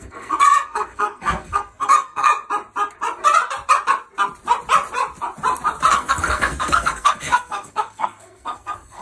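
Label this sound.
chicken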